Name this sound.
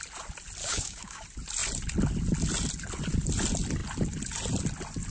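water splashing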